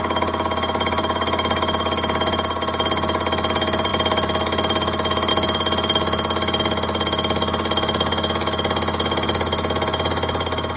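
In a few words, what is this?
milling machine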